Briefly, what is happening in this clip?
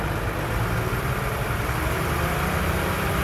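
Komatsu bulldozer's diesel engine.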